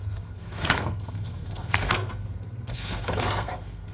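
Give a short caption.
Pages of an old newsprint magazine being turned by hand.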